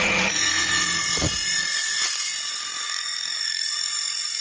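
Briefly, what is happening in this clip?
Ryobi 18V cordless mitre saw with a 180 mm carbide-tipped steel-cutting blade.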